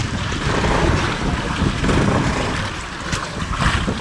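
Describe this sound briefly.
Wind buffeting the microphone over the wash of waves against a small outrigger boat's hull, with a steady low rumble.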